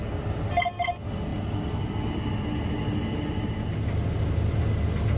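Case IH 8250 Axial-Flow combine running under load while harvesting wheat with a draper header, heard from inside the cab as a steady low engine and machinery hum. A short pitched sound is heard about half a second in.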